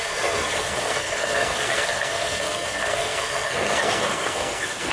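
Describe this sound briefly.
Electric sheep shears running steadily while cutting fleece: a constant mechanical hum that holds its pitch, with a few faint knocks.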